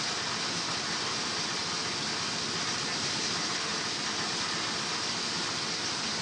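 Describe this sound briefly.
An 8 hp diesel engine running steadily, driving a multipurpose grinding mill for crop waste such as corn cobs, peanut shells and straw. Engine and spinning mill make one continuous, even din with a strong high hiss.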